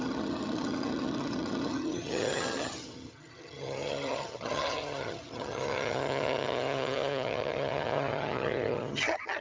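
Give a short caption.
Ford Mustang V8 engines running hard at a drag-strip starting line.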